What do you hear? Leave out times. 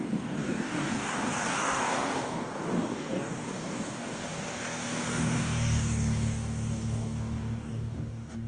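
A bike-race convoy passing on a road.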